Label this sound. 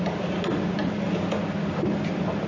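painting on canvas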